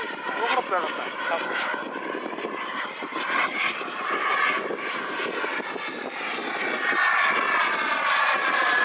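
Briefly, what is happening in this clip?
Radio-controlled model MiG-29 jet flying past with a steady engine whine.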